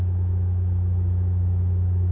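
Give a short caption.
Bombardier DHC-8-Q400 turboprop in cruise, heard inside the cabin from a forward window seat: a loud, steady low drone from the propellers with a fainter overtone an octave above, over an even rush of airflow.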